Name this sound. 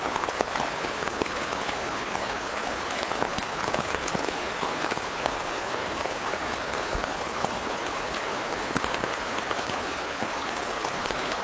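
rain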